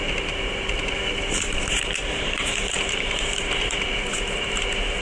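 Clicks and taps of a clear plastic makeup case being handled, several sharp clicks over about two seconds, over a steady background hum.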